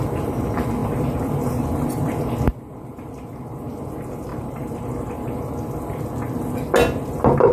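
Liquid poured from a glass bottle into a stainless-steel ladle over a steady low hiss, with a sharp click about two and a half seconds in and a few clinks of glass and metal near the end.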